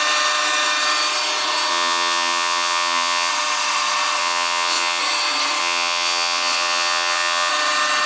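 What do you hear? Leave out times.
Wood King FB 20 band sawmill running steadily, its band blade cutting lengthwise through a timber log: a constant whine of steady tones over a sawing hiss.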